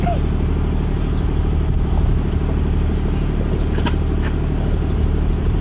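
A steady low mechanical hum, with a few faint knocks from potatoes being handled in crates.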